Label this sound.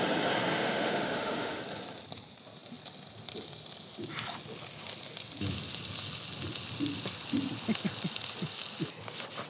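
torch and grill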